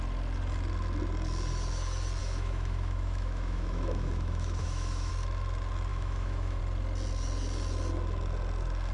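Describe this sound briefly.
Boat motor running steadily, a constant low drone, while a fish is being fought on the rod.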